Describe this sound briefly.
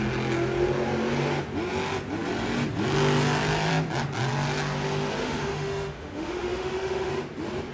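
Monster truck engines, supercharged V8s, revving hard on the throttle, their pitch climbing and dropping back over and over as the trucks race.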